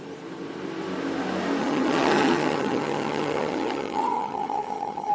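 A motor vehicle passing by, its engine growing louder to a peak about halfway through and then fading.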